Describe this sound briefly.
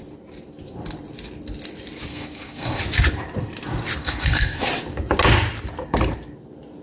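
A knife cutting up raw chicken on a plastic cutting board: irregular thuds and knocks of the blade against the board, in short clusters, with the meat being handled between cuts.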